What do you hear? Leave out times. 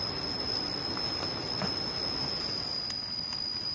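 Beef ribs grilling over an open wood fire.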